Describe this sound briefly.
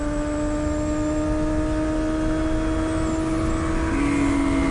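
Sport motorcycle engine accelerating hard through the gears.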